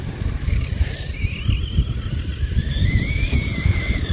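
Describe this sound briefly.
Remote-control desert buggy driving across grass.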